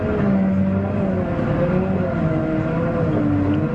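Cat 950M wheel loader's diesel engine and hydraulics working under load, heard from inside the cab. A steady low rumble runs under several whining tones that rise and fall as the bucket is raised.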